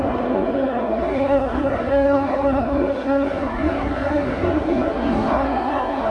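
Many yacht horns sounding at once in a sustained, overlapping chorus of steady tones, the show's closing horn salute; the mix of pitches shifts about four and a half seconds in.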